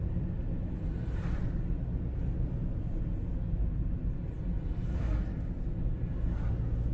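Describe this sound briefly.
A car driving, heard from inside the cabin: a steady low rumble of engine and road noise, with a few brief clicks or knocks along the way.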